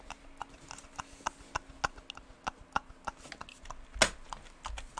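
Light, irregular clicking and tapping of computer keys over a faint steady hum, with one louder knock about four seconds in.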